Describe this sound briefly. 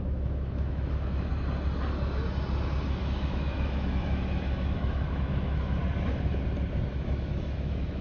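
A steady, low engine drone with no breaks.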